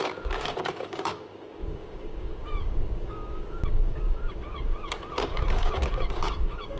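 Short, repeated bird-like calls over clusters of rapid sharp clicks, with a low rumble that comes in about one and a half seconds in.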